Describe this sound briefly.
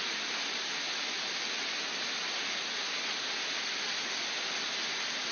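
Man-made garden waterfall pouring steadily: a loud, even hiss of falling and splashing water, heard close up from behind the water curtain.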